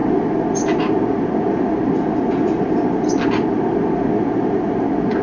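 Green-cheeked conure giving three short, high-pitched chirps, about half a second in, midway and near the end, the last the loudest, over a steady low background hum.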